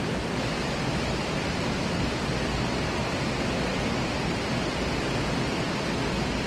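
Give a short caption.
Steady, even rushing of water from an indoor waterfall and stream in a hotel atrium.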